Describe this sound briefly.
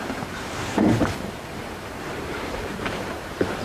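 A few soft knocks and rustles from handling the cut end of an RV slide-room cable while it is wiped clean with an alcohol-soaked rag.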